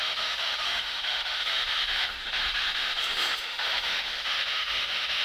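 Spirit box scanning through radio frequencies: a steady hiss of radio static with a fast choppy flutter as it jumps from channel to channel.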